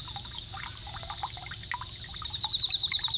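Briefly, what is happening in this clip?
A small 5 V solar fountain pump's jet of water splashing back onto the pond surface, a steady patter and trickle of droplets.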